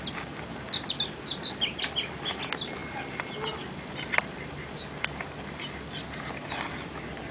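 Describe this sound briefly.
Baby sulcata tortoise clambering at the rim of a plastic tub, its claws scraping and clicking on the plastic.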